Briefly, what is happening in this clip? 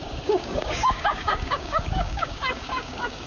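Steady rush of running water.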